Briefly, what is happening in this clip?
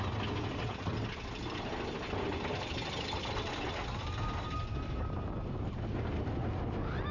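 Mine-train roller coaster running along its track, heard from on board: a steady loud rumble of the cars on the rails with rushing air.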